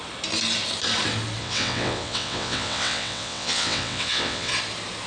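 Methi muthiya deep-frying in hot oil in a steel pan with a steady sizzle. From about half a second in until near the end, a spoon stirs the dumplings in a run of short scrapes and knocks against the pan.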